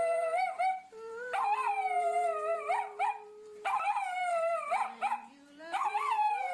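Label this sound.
dog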